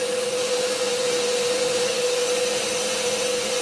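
Table saw running with no cut in progress: a steady whine over a hiss.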